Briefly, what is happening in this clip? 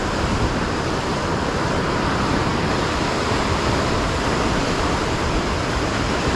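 Rough sea surf breaking and washing over coastal rocks, a steady rushing noise with a heavy low rumble, with wind on the microphone.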